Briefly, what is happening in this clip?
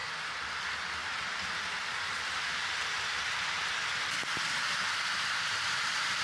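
HO scale model freight train rolling along sectional track, its wheels running on the rails along with the locomotives' motors.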